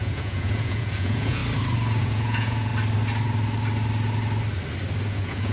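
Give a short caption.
Auto-rickshaw engine running steadily under way, heard from inside the passenger cab.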